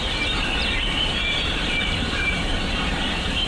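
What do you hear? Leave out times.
Outdoor ambience: a steady low rumble and hiss under a continuous chorus of small birds chirping.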